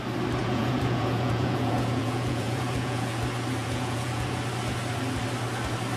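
Floor-drying fan (air mover) running steadily with a low hum, blowing on freshly pre-filled drywall seams so the setting compound hardens.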